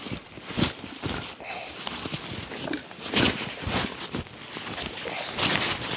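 Irregular rustling and crunching as a backpack is pressed down and shifted on a plastic emergency bivy lying on snow. The rustles come in uneven bursts, the loudest about three and a half seconds in.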